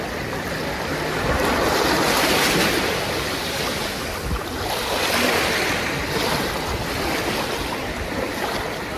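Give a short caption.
Surf breaking and washing up a sandy beach.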